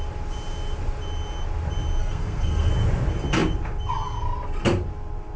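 Gondola cabin's alert beeping, a short high beep repeating about three times every two seconds over a low steady hum. The beeping stops about three and a half seconds in, and two sharp clunks follow a little over a second apart, with a brief lower tone between them.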